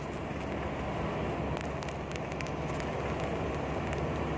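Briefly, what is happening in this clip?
Steady engine and road noise heard from inside a car driving along a highway, with scattered light clicks.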